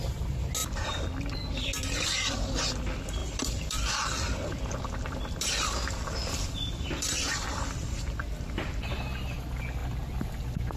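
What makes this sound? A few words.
boiling curry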